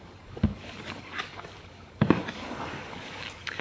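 Handling of a cardboard gift box being opened: a few soft knocks and a louder thump a little past two seconds in, with faint rustling of paper.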